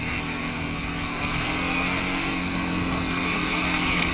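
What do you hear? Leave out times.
Quad (ATV) engine running under steady throttle while riding a gravel trail, over a steady hiss of wind and tyres.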